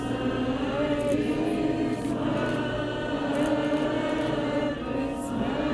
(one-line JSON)
{"title": "Pidvalna St, Lviv, Lvivska oblast, Ukraine - Easter procession in Ľviv, Ukraine", "date": "2015-04-11 23:05:00", "description": "Easter procession around the old town of Ľviv, the former Polish city of Lwów, known elsewhere as Lemberg, in today’s northwestern Ukraine.", "latitude": "49.84", "longitude": "24.03", "altitude": "295", "timezone": "GMT+1"}